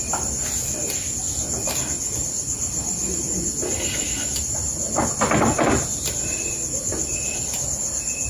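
Crickets chirping steadily and faintly. About halfway through, a short cluster of clicks and knocks as the lathe chuck holding the cylinder head is grabbed and turned by hand.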